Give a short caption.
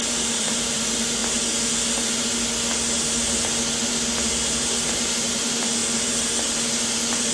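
TIG welding arc on stainless steel making a steady hiss.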